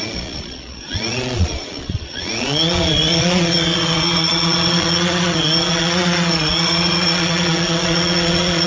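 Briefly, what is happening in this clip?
DJI Phantom 3 Standard quadcopter's four electric motors and propellers spinning up.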